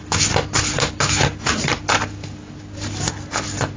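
Tarot cards being shuffled by hand, a quick irregular run of card flicks and taps that pauses about two seconds in and starts again near the end.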